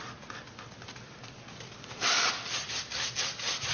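A stiff, cheap paintbrush scrubbing orange paint onto a base-coated foam pumpkin cutout. It makes a dry scratching swish with each stroke: a few faint strokes at first, a louder one a little over one and a half seconds in, then quicker back-and-forth strokes.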